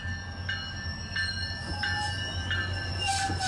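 SunRail commuter train rolling in along the platform with a steady low rumble, its bell ringing about every two-thirds of a second. A thin wheel squeal joins about halfway, and a burst of hiss comes near the end.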